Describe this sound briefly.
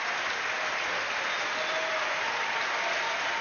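A large concert audience applauding steadily, with a few voices calling out over the clapping.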